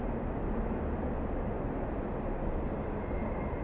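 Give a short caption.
Steam train running steadily: a continuous rumble of the train on the track, with no distinct beat.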